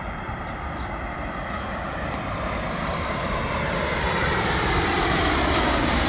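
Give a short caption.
Norwegian Boeing 737 jet airliner on final approach, its twin turbofan engines passing low overhead.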